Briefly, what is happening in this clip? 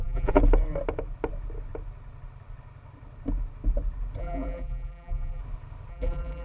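Off-road vehicle engines running at idle, a steady low rumble.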